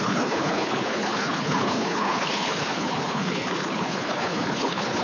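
Ocean surf breaking and washing over shoreline rocks, a steady rush of noise.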